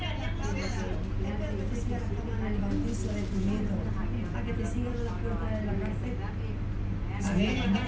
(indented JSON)
{
  "title": "Murcia, Murcia, Spain - bar of the train station",
  "date": "2016-03-09 12:00:00",
  "description": "A train station cafe with people talking and a tv set.",
  "latitude": "37.97",
  "longitude": "-1.13",
  "altitude": "47",
  "timezone": "Europe/Madrid"
}